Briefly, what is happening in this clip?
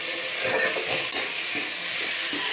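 Onion-tomato masala frying in a covered steel kadhai: a steady sizzle as the tomatoes soften under the lid, broken by a few clinks and knocks of steel.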